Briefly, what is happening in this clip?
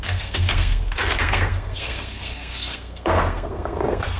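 Small brush scrubbing a plastic part from a Shark Rocket cordless stick vacuum in quick, uneven rubbing strokes.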